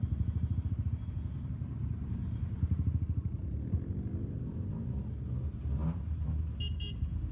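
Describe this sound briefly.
Engines of modified cars with loud aftermarket exhausts running, a deep rumble that rises and falls in loudness.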